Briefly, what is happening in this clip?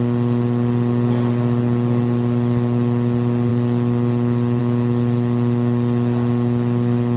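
Steady electrical mains hum.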